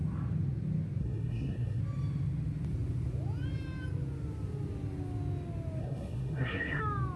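Cats yowling in a standoff: faint short calls about one and a half seconds in, then a long drawn-out yowl that slides down in pitch over a couple of seconds, and a shorter falling yowl near the end. These are the warning cries of two cats squaring off over territory. A steady low rumble runs underneath.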